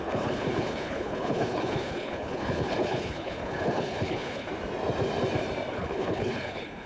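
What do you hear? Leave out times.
Passenger coaches of a locomotive-hauled train rolling past at speed with steady wheel-on-rail noise and wheel clatter.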